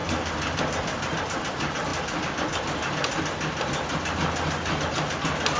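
Small diesel shunting locomotive idling, its engine running with a low hum and a rapid, even clatter.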